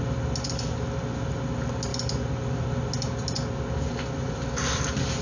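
Computer keyboard typing: short clusters of a few key clicks every second or so, over a faint steady hum.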